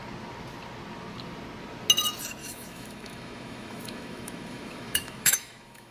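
Metal fork clinking against a ceramic plate: one ringing clink about two seconds in, then two sharper clinks near the end.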